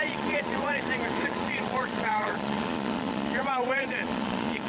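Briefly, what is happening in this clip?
John Deere 650 compact tractor's small three-cylinder diesel running steadily under load, driving a rotary cutter through dense brush.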